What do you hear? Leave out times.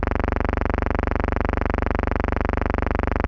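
A steady, unchanging electrical buzz made of many evenly spaced tones.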